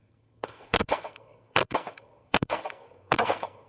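Five pistol shots fired in a steady cadence about three-quarters of a second apart, the first about a second in, each followed by a short echo: a split-time drill run slower than the intended half-second splits.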